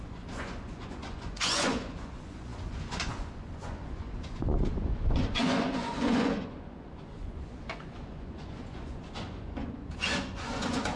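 A cordless power tool runs in several short bursts, backing out sheet-metal fasteners on a tractor's side panels, with scattered knocks of metal between bursts.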